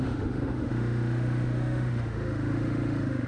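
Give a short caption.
Yamaha XT225's air-cooled single-cylinder four-stroke engine running steadily under way, with wind buffeting the microphone.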